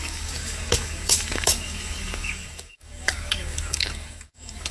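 Fire-roasted coconut shell being knocked against a rock to crack it open: four sharp knocks within about two seconds. Fainter clicks follow later.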